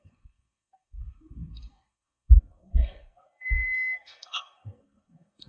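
A metal spoon clicking and scraping against a ceramic bowl during eating, with a few low knocks, the sharpest about halfway through. A brief steady high tone, like a whistle, sounds for about half a second just past the middle.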